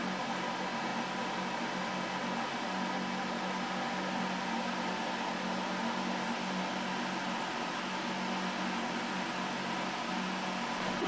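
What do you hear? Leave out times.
Wall-mounted push-button electric hand dryer blowing steadily with a low hum.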